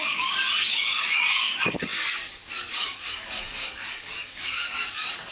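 Harsh, noisy parrot screeching for about two seconds, then after a sudden change a chorus of bird chirping that repeats about three times a second.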